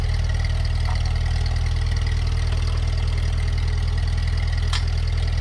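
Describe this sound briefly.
Ford 8N tractor's four-cylinder flathead engine running at a steady idle.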